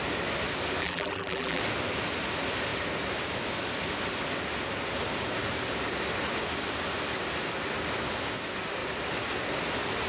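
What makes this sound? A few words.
freight train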